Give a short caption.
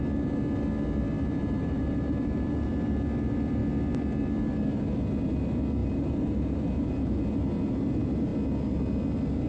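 Jet airliner's engines and airflow heard inside the passenger cabin during the climb after takeoff: a loud, steady drone with a few faint, steady whining tones.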